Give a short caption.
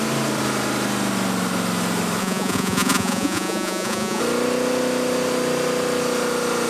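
Engine of a 1970s fiberglass jet boat running hard.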